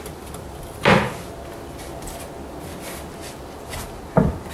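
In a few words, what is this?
knocks on wood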